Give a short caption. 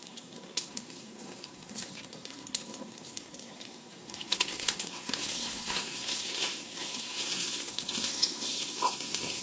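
An egg frying in hot oil in a pan.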